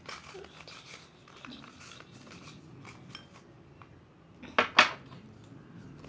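A small folded paper chit being picked out and unfolded by hand: light rustling and small crisp clicks, with two sharp paper crackles about four and a half seconds in as it is opened.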